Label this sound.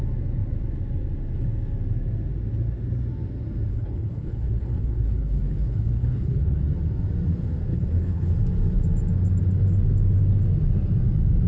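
car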